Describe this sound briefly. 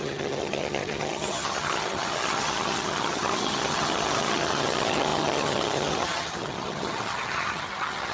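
Pickup truck engine held at high, steady revs while the rear tires spin doing donuts.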